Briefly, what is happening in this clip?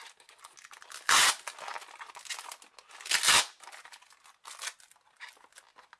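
Clear packing tape being peeled and ripped off a cardboard box.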